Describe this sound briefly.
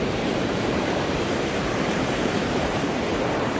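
Sea surf washing and breaking around the wader, with wind on the microphone.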